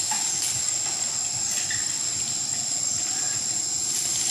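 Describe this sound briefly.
Steady outdoor background hiss with a thin, constant high-pitched tone running through it and a few faint scattered clicks.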